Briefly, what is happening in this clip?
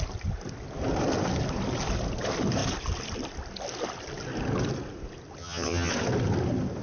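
Wind buffeting the microphone in uneven gusts, with water rushing and splashing along the hull of a small aluminium boat under way.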